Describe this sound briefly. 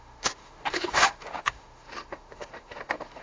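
Scattered small clicks, taps and rustles of hands handling tools and small parts on a workbench.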